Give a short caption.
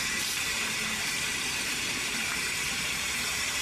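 Water running from an outdoor tap onto hair and concrete during a hair rinse: a steady, even hiss of falling water.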